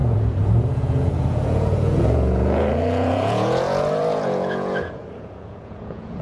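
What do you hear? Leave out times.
Performance cars accelerating hard as they pull away.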